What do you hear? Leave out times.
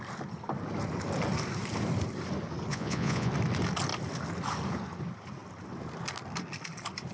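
Wind buffeting the microphone over sea noise on a small outrigger fishing boat, with scattered clicks and knocks as a handline is hauled in hand over hand.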